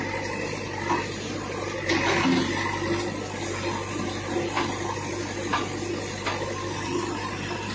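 JCB backhoe loader's engine running steadily while its arm works a tree out of the ground, with several knocks and cracks; the loudest comes about two seconds in.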